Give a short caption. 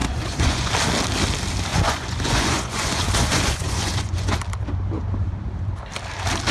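Plastic packaging crinkling and rustling as a bag and plastic wrap are handled and pulled about, in stretches broken by two short pauses.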